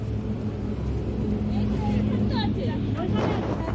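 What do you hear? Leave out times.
A motor vehicle engine running steadily nearby, a low even hum.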